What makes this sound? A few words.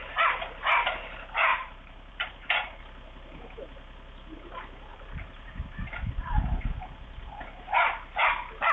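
dog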